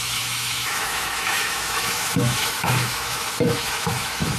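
Ground beef sizzling in a frying pan while a Pampered Chef meat chopper is twisted and pressed through it to crumble the meat. From about two seconds in, the tool knocks against the pan several times, about two a second.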